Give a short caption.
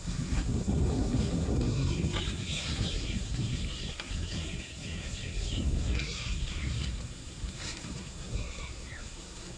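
Wind rumbling on a phone microphone, with scattered clicks.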